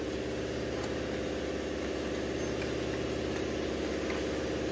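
A motor running at a steady idle: an even, unchanging drone with a fast regular pulse.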